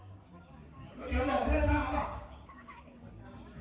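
Speech: a man's voice asking a short question about a second in, with several other people chatting quietly around him.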